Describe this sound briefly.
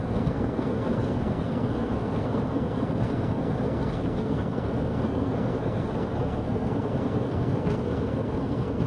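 Ultralight aircraft's propeller engine running steadily at taxi power, heard from inside the cockpit while it taxis on the runway.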